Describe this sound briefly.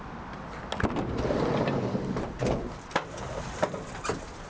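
Motocross bike being pushed by hand toward a van and onto its metal loading ramp.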